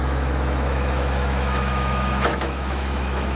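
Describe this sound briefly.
Mahindra Max compact tractor's diesel engine running steadily at idle.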